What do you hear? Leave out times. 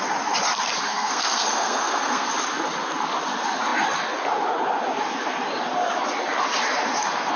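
Clothing rubbing against a body-worn camera's microphone as it presses on a man's shirt during a pat-down: a steady, muffled scraping rustle.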